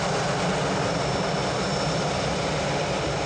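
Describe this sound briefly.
Airbus A319 jet engines running steadily on the ground, with an even rushing noise over a low hum.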